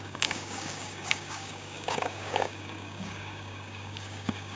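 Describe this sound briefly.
Handling noise from a handheld camera: a few short clusters of soft clicks and rustles over a steady low hum.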